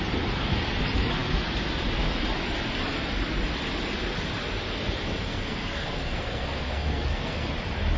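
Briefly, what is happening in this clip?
Steady rushing of flowing river water.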